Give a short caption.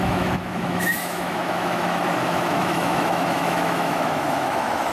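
International 8600 water truck's Cummins ISM diesel engine running, under a steady rushing noise.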